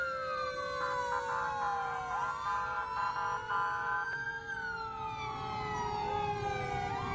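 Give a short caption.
Several fire truck sirens wailing at once, their pitches rising and falling out of step with each other, over the low running of the trucks' engines.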